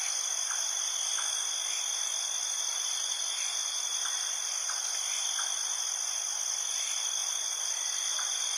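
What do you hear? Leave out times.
Steady chirring of crickets and other night insects, several high trills layered together without a break, with faint short ticks now and then.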